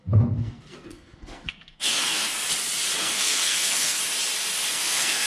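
Compressed-air blow gun blowing a steady hiss that starts suddenly about two seconds in, used to blow dirt out of the crevices of a bicycle freehub body.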